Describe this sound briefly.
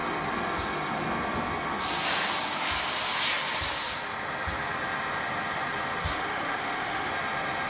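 Hyundai-Kia SKT-21 CNC turning centre running, heard through its closed door: a steady machine hum with occasional faint ticks.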